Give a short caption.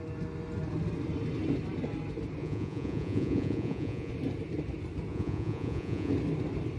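Soekarno–Hatta airport rail link electric multiple unit (KRL Bandara Soetta) passing at close range.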